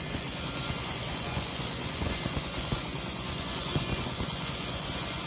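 Homemade band sawmill running steadily, its blade ripping a plank of hard jowar wood as it is fed through, with a constant low hum and a high hiss.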